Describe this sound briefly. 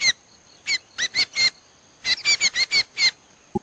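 Common iora (cucak kombo) lure call.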